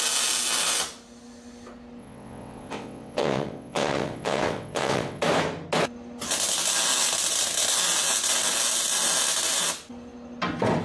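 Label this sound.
hammer and welder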